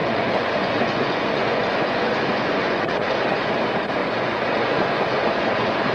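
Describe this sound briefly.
Freight train cars rolling past close by: a steady rumble with the wheels clattering on the rails.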